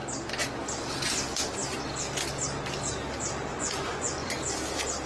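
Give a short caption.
Small knife cutting through crocodile hide, making an irregular run of sharp clicks and crackling ticks.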